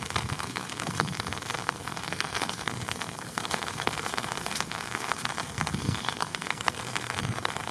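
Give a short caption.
Steady rain falling in a dense, even patter.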